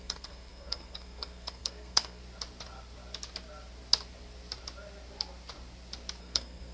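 Computer keyboard being typed on: a run of uneven key clicks as a line of text is entered, over a faint steady electrical hum.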